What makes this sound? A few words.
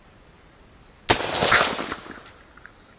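rifle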